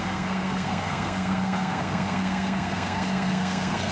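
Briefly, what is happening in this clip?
HBXG crawler bulldozer's diesel engine running as the dozer pushes a pile of dirt with its blade.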